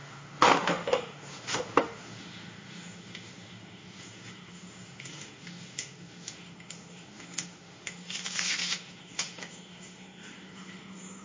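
Small metal tools and tubes clicking and clattering against a plastic tyre-repair kit case, a sharp cluster of knocks about a second in, then scattered light ticks and a short rustle as the rubber string plugs are pulled from their strip.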